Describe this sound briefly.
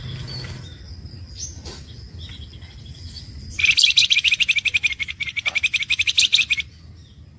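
Caged flamboyan songbird singing.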